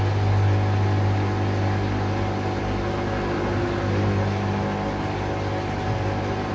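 Hoover Dynamic Next washing machine running partway through its Rapid 14 cycle: a steady mechanical hum.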